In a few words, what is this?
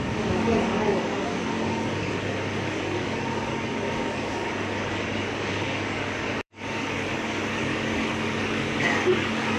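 traffic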